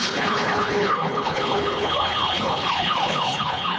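A siren sounding in quick repeated pitch sweeps, about three a second, over steady street noise.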